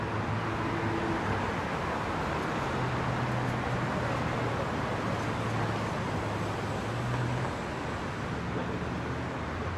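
Steady rushing noise from riding a bicycle: wind over the microphone and tyres rolling on pavement, with a low steady hum underneath.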